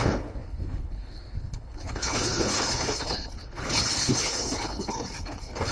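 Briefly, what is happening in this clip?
Hard objects clattering and crashing against each other.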